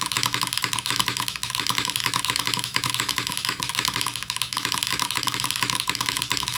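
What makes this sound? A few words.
mechanical keyboard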